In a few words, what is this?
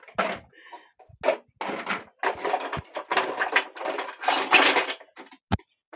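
plastic dishes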